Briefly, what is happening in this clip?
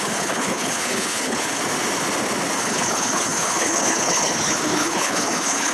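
A Siemens Combino tram heard from inside while running: a steady rumble of wheels and running noise.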